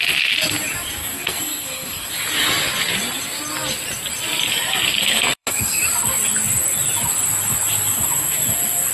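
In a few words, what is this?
ambience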